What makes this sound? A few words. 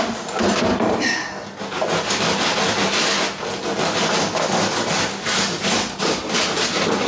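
bread knife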